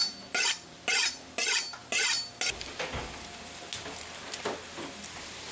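Steel kitchen knife being sharpened, about six scraping strokes at roughly two a second. Then faint small clicks and rustles of garlic cloves being peeled, and one sharp knock of the knife on a wooden cutting board near the end.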